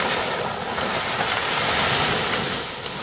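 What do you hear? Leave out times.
Fresh palm fronds rustling and crackling as they are handled, with a longer steady swishing as a bundle of fronds is moved and dragged over grass.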